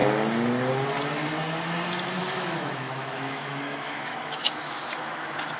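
Motor vehicle engine accelerating, its note rising for about two seconds, then dropping and fading away, heard from inside a car. A single sharp click about four and a half seconds in.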